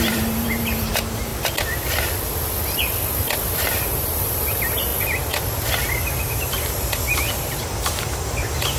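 Digging tools knocking into the ground of a grave plot: several sharp knocks at irregular intervals, over small birds chirping and a low steady outdoor rumble.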